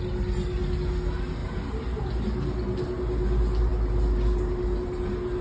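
Low rumble of street traffic, swelling about three and a half seconds in as a vehicle passes, under a steady hum.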